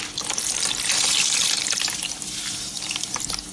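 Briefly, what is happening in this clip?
Slime mixed with chunks of floral foam being squeezed and broken up by hand: wet squishing and a dense crackle of small clicks.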